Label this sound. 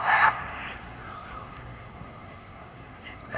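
cricket bat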